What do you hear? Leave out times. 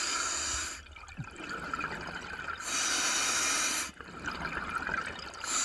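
A scuba diver breathing through a regulator.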